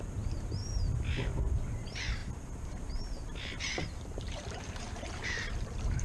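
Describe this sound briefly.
A hooked fish splashing at the water's surface beside a kayak: several short splashes over a low wind rumble on the microphone.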